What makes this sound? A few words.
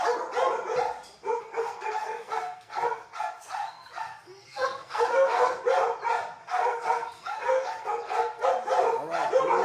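dog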